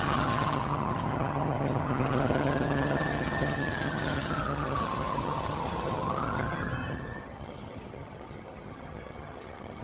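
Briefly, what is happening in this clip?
Emergency vehicle siren wailing.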